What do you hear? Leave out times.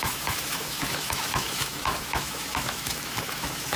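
Ground beef and chopped red onion sizzling in a frying pan, with irregular clicks and scrapes of a wooden spatula stirring against the pan.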